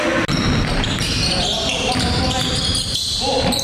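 Indoor basketball game sound: a basketball bouncing on a gym floor amid players' voices. The sound cuts out briefly about half a second in.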